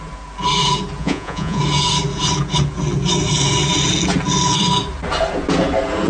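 Thin spindlewood stringing strips rasping as they are drawn through a toothed steel die, which trues them smooth, square and uniform. It comes as a run of scraping strokes that starts about half a second in and stops about four and a half seconds in.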